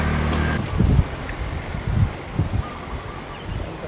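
Outdoor background sound under the cracked reservoir-bed footage: a steady low motor hum for about the first second, then irregular low rumbling and soft thumps over a faint outdoor hiss.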